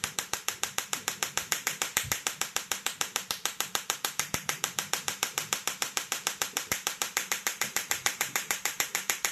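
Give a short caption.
Small Tesla coil plasma speaker arcing from its discharge needle in pulse mode.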